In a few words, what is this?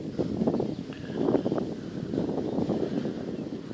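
wind noise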